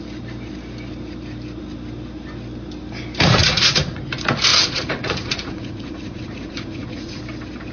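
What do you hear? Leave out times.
Spice shaker bottles being shaken over raw chicken and handled, giving scattered short clicks and rattles.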